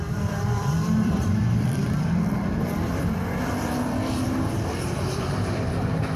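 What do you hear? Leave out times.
Autocross race car engines at full throttle on a dirt track. The engine holds steady.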